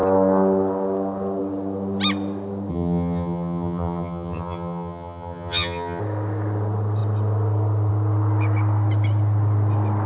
Empty field at Toppilansalmi, Oulu, Finland - Small plane flying above Hietasaari
Small plane flying above Hietasaari, Oulu on a calm May evening during sunset. Recorded with Zoom H5 with default X/Y capsule.
Manner-Suomi, Suomi, 16 May, ~22:00